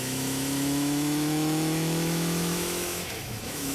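Honda CB750's inline four-cylinder engine pulling as the bike accelerates, its pitch rising steadily for about three seconds. It then drops out briefly as the rider changes up a gear and runs on at a lower, steady pitch.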